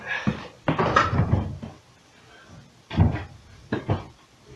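Dull knocks and thumps with some rustling from a closet, its door and the hanging clothes being bumped and moved. A lull of about a second comes in the middle before a few more thumps.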